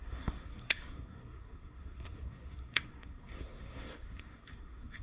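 Parts being handled by hand: a few small sharp clicks, the clearest about half a second in and another about two and a half seconds in, with soft rustling between.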